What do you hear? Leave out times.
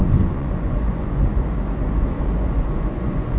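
A car driving at about 50–60 km/h, heard from inside the cabin through a dash cam's built-in microphone: a steady rumble of road and engine noise.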